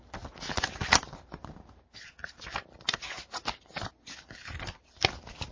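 Pages of a small paper instruction booklet being turned and rustled by hand, a string of short, irregular crinkling rustles.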